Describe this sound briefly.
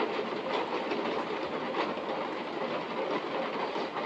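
Thunderstorm rain hitting a window and the ground outside, a steady, dense stream of countless small drop impacts.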